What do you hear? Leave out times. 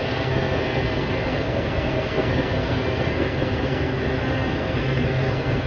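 Union Pacific intermodal freight train's double-stack container and trailer cars rolling past: a steady rumble of steel wheels on rail.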